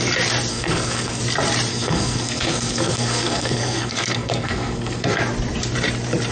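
Mixed vegetables sizzling in butter in a large skillet while a wooden spatula stirs them, scraping and knocking against the pan at irregular intervals; the sharpest scrape comes about five seconds in.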